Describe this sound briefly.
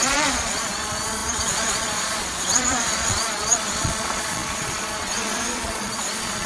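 DJI Mavic Pro quadcopter's propellers buzzing as it hovers close overhead.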